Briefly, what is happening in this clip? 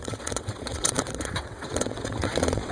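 Bicycle ridden over a rough dirt trail: an uneven clatter of sharp clicks, knocks and rattles from the bike and its bungee-strapped load, with crackling as the tyres roll through dry grass and brush.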